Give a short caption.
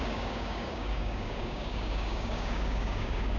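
City street traffic.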